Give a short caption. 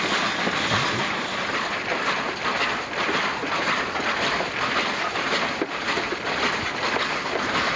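Metre-gauge steam locomotive under way, heard from its cab: a loud, continuous noise of the running engine and its wheels on the track, with a fast repeating beat.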